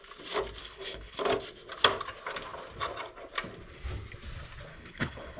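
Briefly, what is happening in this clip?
Irregular sharp clicks and rubbing of plastic parts and wires as gloved hands work the wiring and plug connectors in the open underside of an electric water heater.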